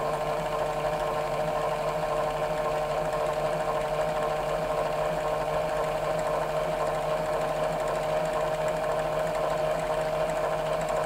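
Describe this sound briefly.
Panasonic NV-VX3A VHS-C camcorder rewinding a tape: a steady motor-and-reel whine whose pitch slowly rises and which grows slightly louder.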